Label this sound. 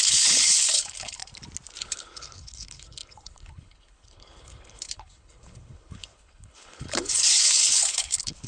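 sand scoop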